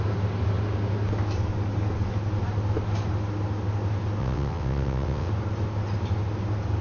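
A steady low hum, the loudest sound throughout, with a kitchen knife slicing braised pig's trotter meat and tapping faintly on a wooden cutting board about once a second.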